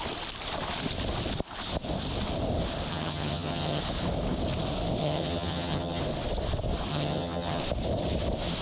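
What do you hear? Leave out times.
Ocean water sloshing and splashing around a GoPro at the surface, with wind noise rumbling on the microphone.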